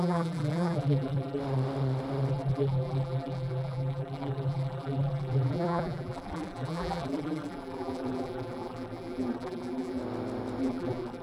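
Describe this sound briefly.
A Blade 350 QX quadcopter's four brushless motors and propellers whining, heard from on board.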